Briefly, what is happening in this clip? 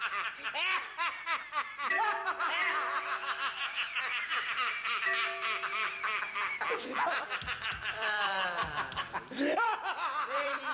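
People cackling with wild, continuous laughter.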